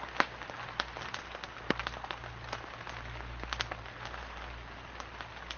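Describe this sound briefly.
Small wood campfire crackling, with many irregular sharp pops over a soft steady hiss.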